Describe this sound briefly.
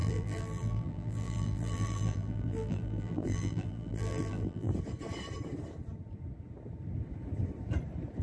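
Southeastern Electrostar electric multiple unit pulling out of the station, its wheels squealing on the curved track with quick clicks over the points.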